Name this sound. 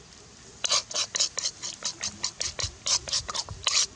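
spoon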